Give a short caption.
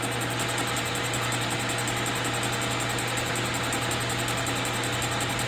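Metal lathe running steadily, its spindle turning a square plate in the chuck while the plate is faced: an even whir over a steady low motor hum.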